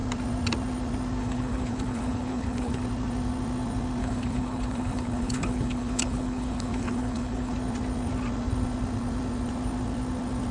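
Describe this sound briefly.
A steady mechanical hum with a constant low tone over a background rumble, broken by scattered light clicks and taps of a hand tool working wires at the compressor terminals.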